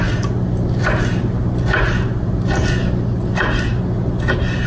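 Kitchen knife cutting raw lionfish fillet into small pieces on a wooden cutting board, the blade tapping the board about once a second. A faint steady low hum runs underneath.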